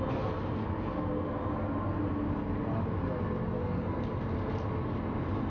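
Turbofan engines of a taxiing Boeing 777-200 airliner running steadily, a constant rumble with several held tones.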